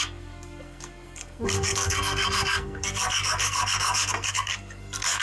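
Thin hand file rasping along the edge of a small brass-sheet flower petal in quick, short back-and-forth strokes, smoothing the cut edge. The filing stops after the first moment, resumes about one and a half seconds in, and breaks off briefly near the end.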